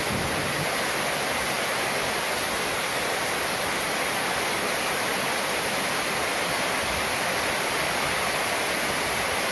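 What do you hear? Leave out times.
Heavy rain falling on a corrugated metal roof and running off its edge, a steady dense hiss.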